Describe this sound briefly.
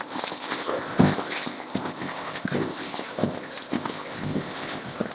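Sea water splashing and lapping against a kayak hull in small irregular splashes, with wind buffeting the microphone.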